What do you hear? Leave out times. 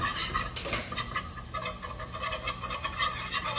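A whisk stirring flour into melted butter and garlic in a nonstick skillet, working it into a thick roux paste. It makes irregular scraping and tapping against the pan.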